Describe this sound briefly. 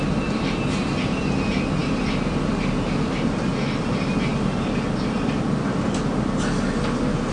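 Tram running along its track: a steady rumble of wheels on rails.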